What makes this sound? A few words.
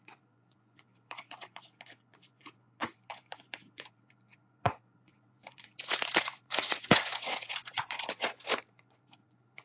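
card pack wrapper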